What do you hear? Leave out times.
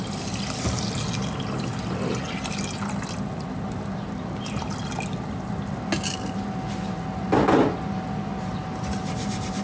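Water poured from a plastic pitcher into the inner pot of an electric pressure cooker, over soybeans and sugar.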